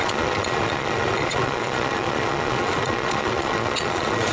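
Light metallic ticks and clicks as a nut, a threaded rod and a flat steel bar are handled and fitted together, about seven irregular ticks, the loudest about four seconds in, over a steady background hiss.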